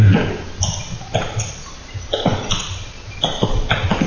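Typing on a computer keyboard: irregular keystroke clicks, several a second.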